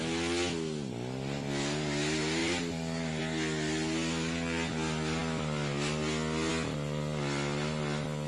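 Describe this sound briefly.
Enduro dirt bike engine running steadily on a trail ride.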